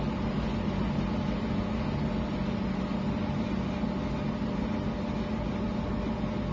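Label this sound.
washing machine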